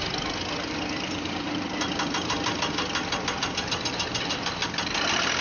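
Heavy construction-machine diesel engine running steadily. From about two seconds in to about five seconds in there is a rapid, even clatter of about seven or eight ticks a second.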